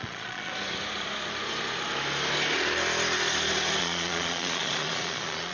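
A motor vehicle going by, its engine hum and road noise swelling to a peak about two and a half seconds in and then fading. A single sharp click comes near the start.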